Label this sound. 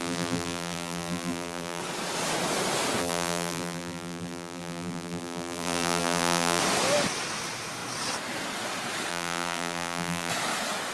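ocean waves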